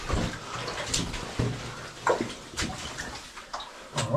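Footsteps splashing and sloshing through shallow water on the floor of an old mine adit, in irregular steps.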